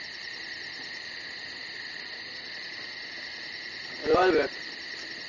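Smartphone ringing with a cricket-chirp ringtone: a steady, high chirping that pulses about five times a second and cuts off suddenly as the call is answered. A short vocal sound breaks in about four seconds in.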